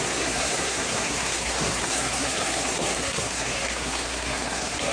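Curry sauce with shrimp and vegetables boiling in a skillet: a steady bubbling sizzle with occasional small pops.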